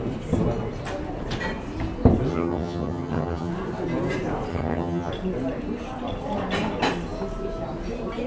St. Gallen (CH), radisson hotel, breakfast buffet
recorded june 16, 2008. - project: "hasenbrot - a private sound diary"